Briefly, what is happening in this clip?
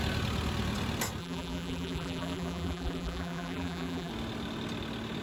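Kubota diesel engine of a Sunward tracked skid steer idling steadily, heard close up with the engine cover open.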